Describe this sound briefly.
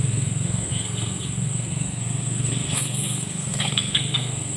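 Steady high-pitched insect drone in tropical streamside vegetation.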